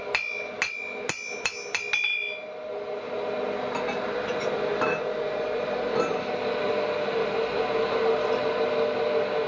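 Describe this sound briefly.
Blacksmith's hammer striking hot iron on an anvil while forging a nail.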